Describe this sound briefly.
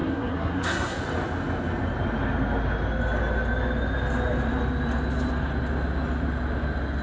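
GBRf Class 69 diesel-electric locomotive pulling away from a stand running light.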